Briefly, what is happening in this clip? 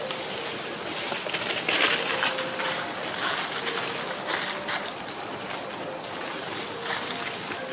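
Steady high-pitched insect drone running on without a break.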